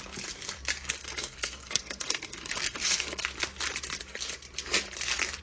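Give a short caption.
Plastic packaging of a printhead crinkling and tearing as it is opened by hand: a continuous run of irregular crackles, with a few sharper ones scattered through.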